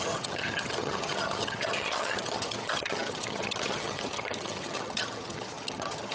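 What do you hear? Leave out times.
A child's bike with training wheels and a small tricycle rolling over a concrete sidewalk, their wheels rattling and clicking irregularly throughout.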